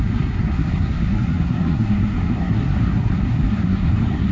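Engine idling: a low, steady rumble.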